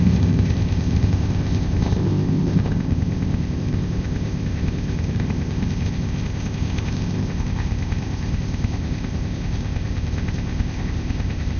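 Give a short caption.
Motorcycle engines running steadily: a sport bike idling close by while a line of touring and sport motorcycles rides past.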